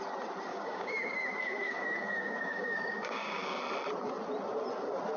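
Eurasian jay giving one harsh, rasping screech of just under a second, about three seconds in, after a thin wavering tone; a steady low background noise runs underneath.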